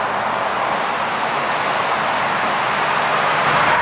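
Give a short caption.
Steady outdoor background noise.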